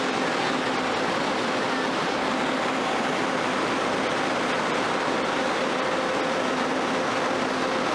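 Pingxi Line diesel railcar passing close by: a loud, steady rumble of engine and wheels with a steady hum running through it. It cuts off abruptly near the end, leaving quieter background noise.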